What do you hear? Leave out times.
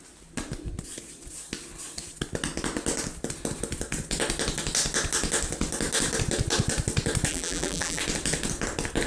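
A barber's hands tapping and slapping on a head during a head massage.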